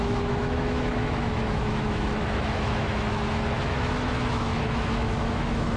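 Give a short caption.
Polaris Indy XC 850 snowmobile's two-stroke twin engine running under way.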